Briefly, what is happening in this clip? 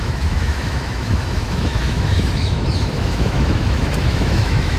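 Steady low rumble of riding on a motorbike, mostly wind buffeting the microphone.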